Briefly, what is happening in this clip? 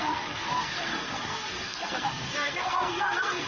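Scattered voices and shouts of children playing in a water-park pool, over a steady wash of running and splashing water.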